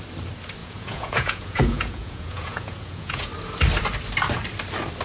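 A few light knocks and clunks of a T1N Sprinter steering wheel being handled and set down onto the steering column hub, the clearest a little under two seconds in and just under four seconds in.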